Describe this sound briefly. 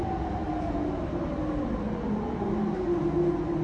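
Sotetsu 10000 series train's Mitsubishi IGBT-VVVF inverter, the so-called "ghost inverter", heard from inside the car as several whining tones falling slowly in pitch while the train slows under braking, over the steady rumble of the running train.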